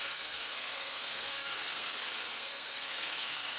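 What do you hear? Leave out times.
Electric angle grinder running up and grinding on a cut steel bracket piece to clean it up, a dense grinding noise over a steady motor whine.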